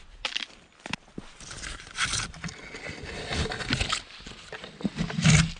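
Irregular footsteps crunching and scraping on a steep dirt forest trail, with rustling. A louder low puff of noise comes near the end.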